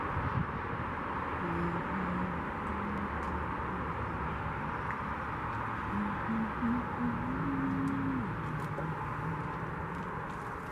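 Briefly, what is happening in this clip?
Steady background noise.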